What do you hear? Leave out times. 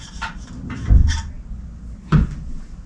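Household items being handled and put down.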